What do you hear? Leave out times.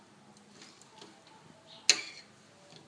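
Knife blade knocking against a glass dish as membrane is cut from raw liver.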